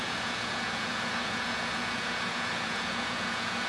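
Electric heat gun running: a steady rush of blown air with a low motor hum, shrinking heat-shrink tubing over a spliced wire.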